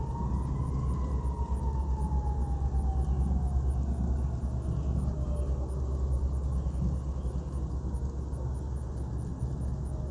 Sound effects > Natural elements and explosions
THUN-Samsung Galaxy Smartphone, CU Thunder, Rumbles, Distant Fire Truck Siren Nicholas Judy TDC
Thunder rumbles with fire truck siren wailing in distance.
fire-truck, rumble, siren